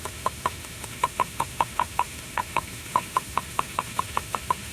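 Cleaver chopping peeled garlic cloves on a round wooden chopping block: about twenty sharp knocks, first a few spaced out and then a steady run of about four a second, stopping about four and a half seconds in.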